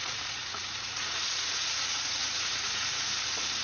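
Diced onion sizzling in hot vegetable oil in a frying pan, the sizzle growing louder about one and a half seconds in as it is stirred with a wooden spatula. A couple of light knocks come in the first second.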